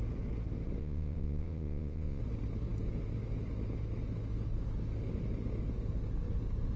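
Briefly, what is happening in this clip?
Motorcycle engine running steadily at cruising speed, a continuous low drone with road and wind noise heard from on the bike.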